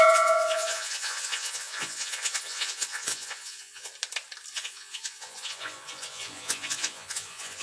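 A tempering of garlic, cumin, mustard seeds and urad dal sizzles and crackles in hot oil in a kadai as dried red chillies go in. It opens with a loud metallic ring that fades over about a second. After that, fine spluttering continues.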